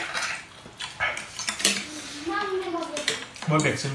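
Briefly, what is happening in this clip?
Metal forks and spoons clinking and scraping on ceramic plates as two people eat noodles, with many short sharp clicks.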